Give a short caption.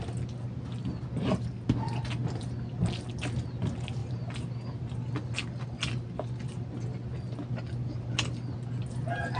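Close-up eating sounds of chicken barbecue and rice eaten by hand: wet chewing, lip smacks and sticky finger clicks, over a steady low hum.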